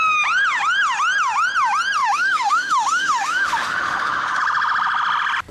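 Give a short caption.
Fire engine siren sounding on an emergency run: a long wail that slides slowly down.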